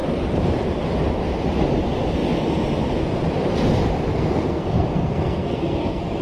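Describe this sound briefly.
Sea surf breaking and washing over shoreline boulders, with wind buffeting the microphone.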